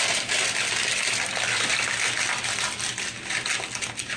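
Aluminium foil crinkling and crackling as it is rolled tightly around a stuffed jalapeño half, busiest at the start and growing fainter.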